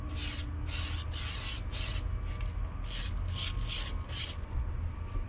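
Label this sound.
spray can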